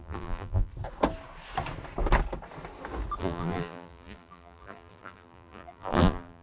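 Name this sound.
car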